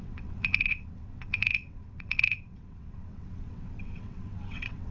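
Wooden frog guiro croaking: a wooden stick scraped along the ridged back of a small carved wooden frog, imitating a real frog's croak. Three quick ratcheting croaks in the first few seconds, then a fainter one near the end.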